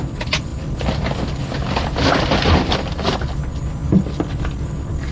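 Rummaging through trash in a dumpster: plastic bags and packaging rustle and cardboard and packaged goods knock about, with one sharp knock about four seconds in, over a steady low hum.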